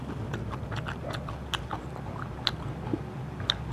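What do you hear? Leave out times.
Chewing on the crunchy chocolate coating of an Aice Crispy Choco ice cream bar: irregular sharp crunches and mouth clicks.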